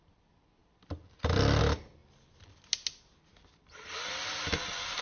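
Cordless drill boring 3 mm pilot holes into a white uPVC door sash, in two runs: a short loud burst about one and a half seconds in and a longer run near the end, the motor speeding up as it goes. A few sharp clicks fall between the runs.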